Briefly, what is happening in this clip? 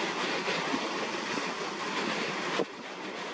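Steady rushing of strong wind and choppy sea.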